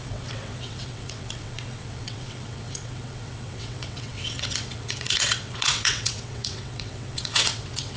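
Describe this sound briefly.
Hands handling glitter cardstock on a cutting mat.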